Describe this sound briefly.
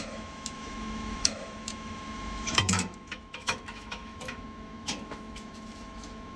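Metal wrench and extension clicking and knocking against fittings as an igniter lead nut is tightened by hand.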